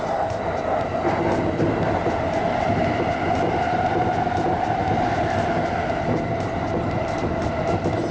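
Steady running noise of a Chuo Line rapid electric train heard from inside the front of the train: wheel and track rumble under a steady mid-pitched hum.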